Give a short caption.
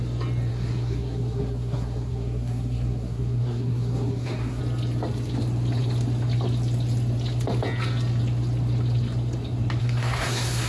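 Crab being stir-fried in tamarind sauce in a pan: sizzling, with knocks and scrapes of a utensil against the pan, over a steady low hum.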